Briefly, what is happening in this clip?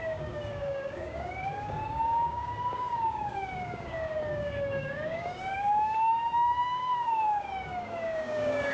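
Emergency vehicle siren in a slow wail.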